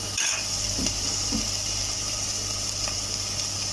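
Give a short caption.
Sliced onions and bay leaves frying in hot oil in a clay cooking pot, sizzling.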